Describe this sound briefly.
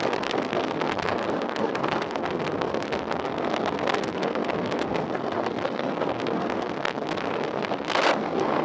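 Motorcycle ridden at road speed.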